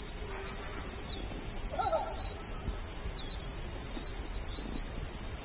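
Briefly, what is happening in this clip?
Steady high-pitched chorus of insects, faint.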